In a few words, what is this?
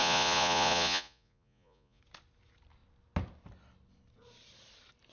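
electric drill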